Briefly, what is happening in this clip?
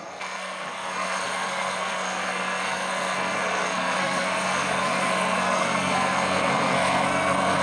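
McCormick ZTX 260 tractor engine running steadily under load while pulling a five-furrow reversible plough through the soil, with a low engine hum under a broad rush of noise.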